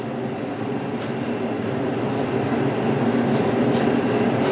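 Steady hum and whir of a walk-in cooler's refrigeration unit running, slowly growing a little louder. A few faint, sharp ticks come through it as a knife works at the deer hide.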